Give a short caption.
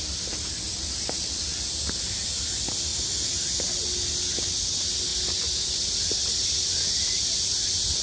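A steady, high-pitched chorus of insects in the woods, with a low rumble beneath it and a few faint ticks of footsteps on the path.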